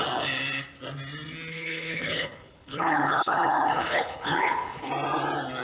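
A pig grunting in long, drawn-out, low grunts while it lies in its straw nest as the straw is pulled away. The grunts turn louder and rougher about two and a half seconds in.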